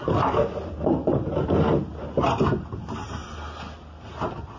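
Irregular knocks, clunks and scraping of hand work on a car's front subframe, with a few sharp knocks about a second apart and a quieter stretch in the middle.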